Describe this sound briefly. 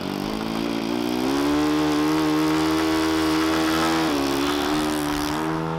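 OS-91 four-stroke glow engine on a giant control-line model plane, swinging a 14-inch propeller, running loudly.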